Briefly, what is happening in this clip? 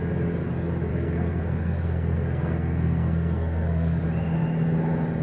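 Distant diesel freight locomotive engines.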